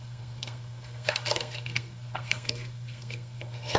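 UpLULA universal magazine loader pressing 9mm cartridges one by one into a stiff-sprung 17-round Taurus 809 pistol magazine: a string of sharp plastic-and-metal clicks, roughly one a second.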